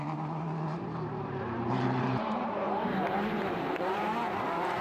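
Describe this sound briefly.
Engines of several off-road race buggies running hard on a dirt course.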